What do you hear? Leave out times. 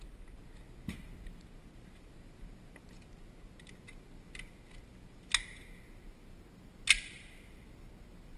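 Light metallic clicks and taps from a pistol and its magazine being handled.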